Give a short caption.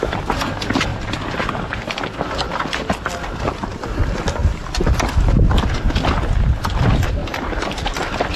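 Footsteps of trail runners walking up a rocky path.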